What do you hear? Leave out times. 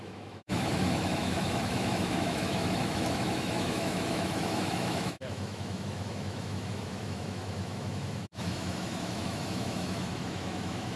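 Steady mechanical roar of a busy commercial kitchen with a low hum underneath, broken off for an instant at several edits.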